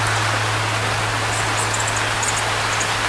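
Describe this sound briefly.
Steady rain.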